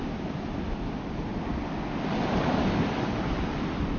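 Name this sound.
ocean waves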